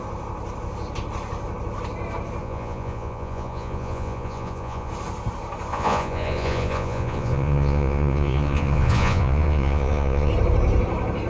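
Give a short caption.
Inside a 2001 Nova LFS city bus under way: its Cummins ISC diesel engine and road noise rumble steadily.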